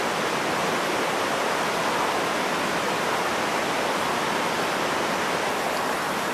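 Steady rush of flowing river water, an even hiss-like noise that does not change.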